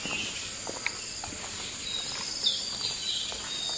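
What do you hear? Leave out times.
Park ambience: birds chirping in short calls over a steady high-pitched insect drone, with footsteps walking along a path.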